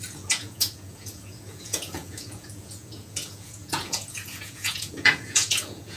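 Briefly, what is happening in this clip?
Eating sounds of people chewing chilli chicken and roti eaten by hand.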